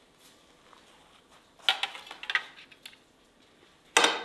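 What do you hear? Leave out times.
Grilled meat being slid off metal skewers onto lavash on a plate.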